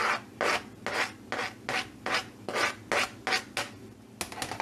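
A spoon scraping repeatedly across a plastic cutting board, pushing chopped onions off into a container of diced potatoes. It makes short rasping strokes, about four a second, and a few more near the end before it stops.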